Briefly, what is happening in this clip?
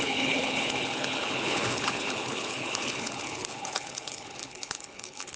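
Charcoal forge under forced air: a steady blower whine and rush of air, with the burning charcoal crackling and popping throughout.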